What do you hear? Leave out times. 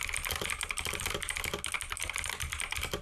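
Steady typing on an Anko Mini 60% mechanical keyboard with Xinda blue clicky switches in a plastic plate and case. It makes a dense, continuous stream of loud clicks, broken by a few short pauses.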